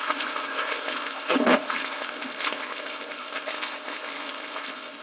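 Water rushing and lapping against the hull of a boat anchored in a strong tidal current, with a single loud knock or splash about one and a half seconds in.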